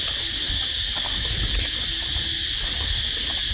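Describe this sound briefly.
Steady, high-pitched chorus of insects in the surrounding trees, with faint scattered footsteps on the dirt path.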